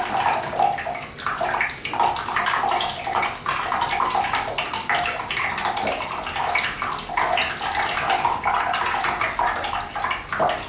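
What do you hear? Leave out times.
A thin stream of water runs from a bathtub spout and splashes into shallow water in the tub, with a steady, uneven spatter.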